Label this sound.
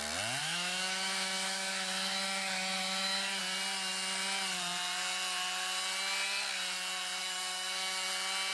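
chainsaw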